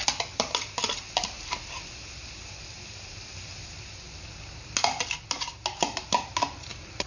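Sharp clinks and knocks of a spatula and a plastic sauce container against a large metal pan of noodles, in two clusters of taps, as sauce is added and stirring begins.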